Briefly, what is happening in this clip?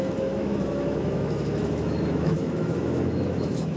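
A mid-size route bus heard from inside the cabin.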